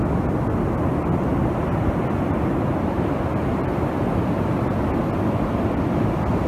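Steady sea surf washing on a beach, mixed with wind on the microphone.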